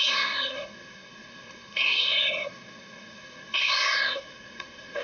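Domestic cat meowing three times, about two seconds apart, then a quieter fourth meow starting just before the end.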